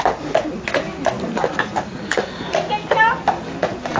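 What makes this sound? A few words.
horse hooves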